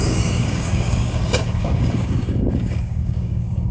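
Radio-controlled cars' motors whining at a high pitch as they speed away, the whine fading out about two and a half seconds in. Under it is a heavy, steady low rumble, and there is a single sharp click about one and a half seconds in.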